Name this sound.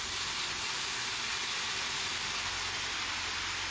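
dump truck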